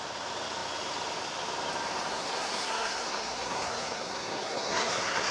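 Cessna 310R's twin piston engines and propellers droning steadily as the aircraft climbs out after takeoff, with a rushing noise that grows louder near the end.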